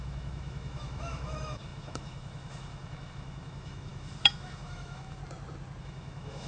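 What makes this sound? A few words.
ladle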